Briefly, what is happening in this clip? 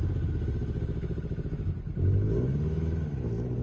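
Lancia Fulvia 1.3 Coupé's narrow-angle V4 engine pulling away and fading as the car drives off.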